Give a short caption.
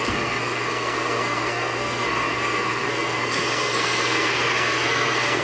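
Pacific Tri-Arco 35-ton hydra-mechanical press brake running with a steady motor hum.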